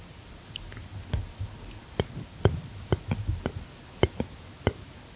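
A run of about a dozen sharp, irregular clicks close to the microphone, with soft low bumps between them, from a person holding the microphone against his chest and shifting slightly.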